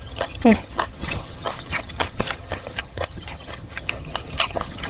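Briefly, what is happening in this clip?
Close-miked chewing of a mouthful of rice with pounded chili-pork dip, many short wet mouth clicks.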